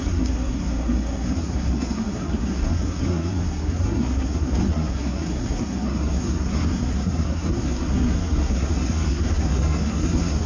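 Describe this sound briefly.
Dacia Duster driving: a steady low engine and road rumble with no breaks.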